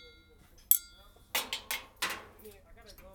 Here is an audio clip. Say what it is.
Sound effects > Objects / House appliances
Junkyard Foley and FX Percs (Metal, Clanks, Scrapes, Bangs, Scrap, and Machines) 89
waste, rubbish, Bash, Perc, Smash, FX